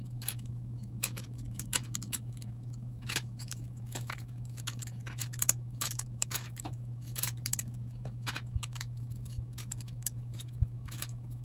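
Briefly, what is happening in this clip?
Plastic LEGO bricks clicking and rattling as they are handled and pressed together, in many short irregular clicks.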